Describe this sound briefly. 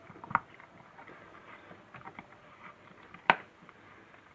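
A dog gnawing a dried beef ear chew: irregular crunches and cracks as its teeth work the hard cartilage.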